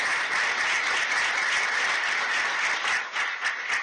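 Audience applauding. A dense, steady wash of clapping becomes more broken into separate claps near the end.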